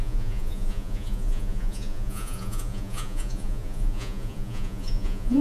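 Chewing the crisp, hard-fried tail of a cornmeal-battered yellow bass, heard as a scatter of small crunches and clicks. Near the end comes a short falling "mm" from the eater.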